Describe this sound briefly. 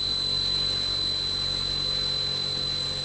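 Intolerable noise of the kind used in torture, played back through the hall's sound system: a steady, harsh drone with a high piercing whine over a low rumble.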